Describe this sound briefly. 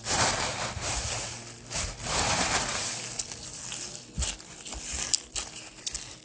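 Clear slime worked by hand in a bed of small foam beads (floam): the beads crackle and crunch in dense, irregular runs of small clicks and pops as the slime is squeezed and pressed into them.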